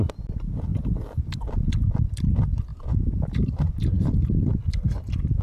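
A short close-miked "mmm" of relish at the start, then wet chewing and lip-smacking of food with many small clicks, heard close through a clip-on microphone.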